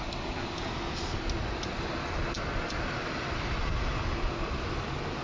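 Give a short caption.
Jet noise from a McDonnell Douglas MD-82's rear-mounted Pratt & Whitney JT8D turbofans on final approach: a steady rumble and hiss.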